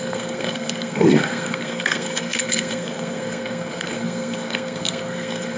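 Light clicks and ticks as the plastic disc wheels and axle of a mousetrap-powered car are turned by hand, winding its string onto the axle, with a short low sound about a second in and a faint steady hum underneath.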